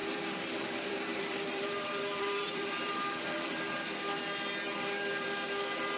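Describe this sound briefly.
Spindles of a 5-axis CNC router running at speed and milling wooden chair-back parts. A steady whine of several tones sits over the dense hiss of cutting, at an even level.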